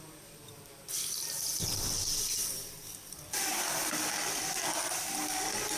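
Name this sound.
pouring water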